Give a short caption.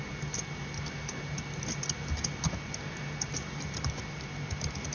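Computer keyboard typing: scattered keystrokes in small irregular bursts over a steady low hum.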